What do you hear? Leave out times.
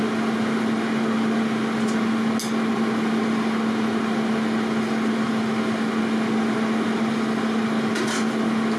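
TIG welding: a steady electrical hum with a hiss under it, broken by a few short sharp clicks.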